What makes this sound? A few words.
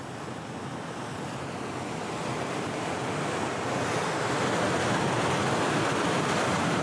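waterfall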